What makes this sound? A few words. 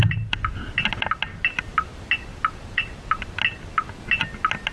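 marching drums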